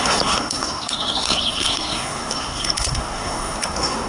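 Sections of a tent pole clicking against each other as the pole is unfolded and handled: a few sharp, separate clicks at irregular intervals. A short bird call sounds in the background about a second in.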